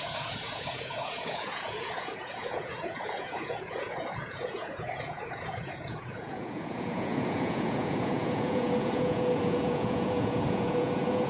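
Whitewater rushing over rocks in a fast stream at the head of a waterfall, a steady hiss of rapids that grows louder about six and a half seconds in. A faint steady hum joins it near the end.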